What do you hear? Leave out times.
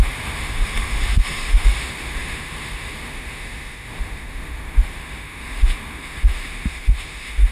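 Wind buffeting a body-worn action camera's microphone in irregular low thumps, over a steady hiss of wind and shallow surf washing across the flats.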